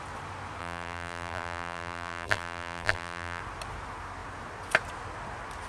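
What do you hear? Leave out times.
Kitchen knife chopping peeled potatoes on a wooden chopping board.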